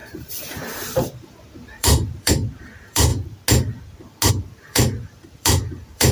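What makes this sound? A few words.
knocks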